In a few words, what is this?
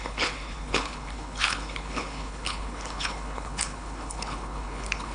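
chewing chips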